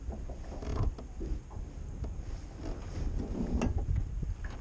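Creaking and scattered clicks from the jon boat and fishing tackle while a hooked bass is worked in on a long crappie pole, with one sharp click about three and a half seconds in. Wind rumbles on the microphone underneath.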